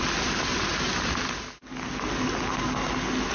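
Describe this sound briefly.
Steady rain falling on the station platform, with scattered sharp drop clicks close to the microphone.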